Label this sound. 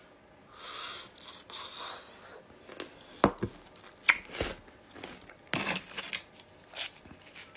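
eating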